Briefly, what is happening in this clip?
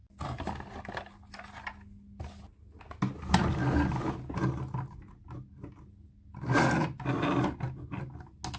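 Plastic toy packaging being handled and opened by hand.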